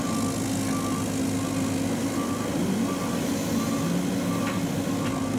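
Cat compact excavator's diesel engine running steadily as the arm holds the bucket up, with a backup alarm beeping at an even pace of about three beeps every two seconds.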